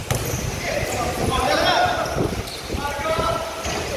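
Indoor basketball game sounds: a basketball bouncing and players' feet on the hardwood court, with a sharp thump about a third of a second in, mixed with players' voices calling out.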